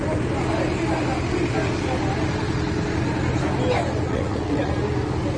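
Fire truck engine running at a steady low drone, with people talking in the background.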